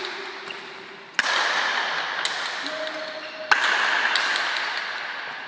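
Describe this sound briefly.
Rally of paleta cuir pelota.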